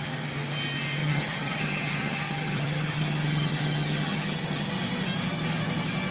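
Red GMC Sierra pickup's engine running steadily, with a slight step up about a third of the way in and a thin high whine that rises slowly in pitch.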